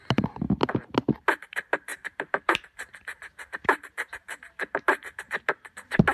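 A person beatboxing: a fast, dense run of mouth-made clicks and snare-like hits, several a second.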